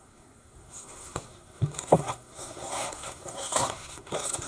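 Pages of a printed magazine being handled and turned: a few sharp paper clicks, then rustling as a page flips over.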